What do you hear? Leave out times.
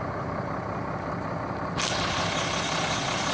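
The dump truck's Cummins 8.3-litre six-cylinder turbo diesel runs at idle.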